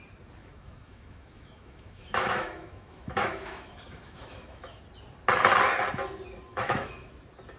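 Four clattering knocks of hard objects being handled, about a second apart at first; the third is the loudest and longest.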